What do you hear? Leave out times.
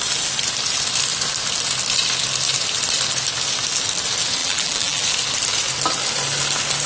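Steady sizzling and crackling from a hot pot of cooked spaghetti, the little water poured in under the pasta cooking off at the bottom, while meat sauce is spooned on with wooden spoons.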